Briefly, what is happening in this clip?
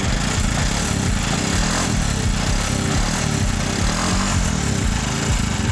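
Bajaj three-wheeler's single-cylinder four-stroke engine running steadily with its freshly replaced cylinder bore, heard at the tailpipe as a rapid, even beat of exhaust pulses.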